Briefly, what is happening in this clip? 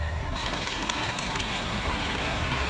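WWII fighter piston engines running steadily in flight, heard on board.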